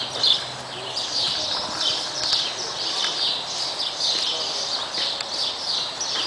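Two horses walking on soft arena dirt, their hoofbeats faint. Over them, birds keep up a high, repeated chirping.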